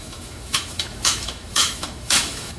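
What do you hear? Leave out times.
About six light clicks and taps of hands and utensils at work in a kitchen.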